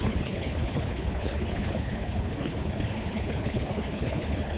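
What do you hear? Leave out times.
Steady rumble of a semi-truck driving on the highway, engine and tyre noise without letup.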